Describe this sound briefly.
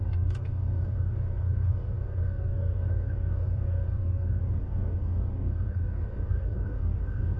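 Semi-truck's diesel engine and road noise heard inside the cab, a steady low drone at highway speed.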